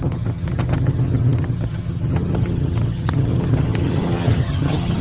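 Renault Dakar rally truck's 1050-horsepower diesel engine running hard at a steady, deep pitch, dropping off briefly shortly before the end and then picking up again.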